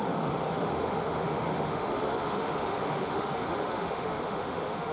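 Steady outdoor seaside noise of wind and sea water, an even hiss that eases slightly toward the end.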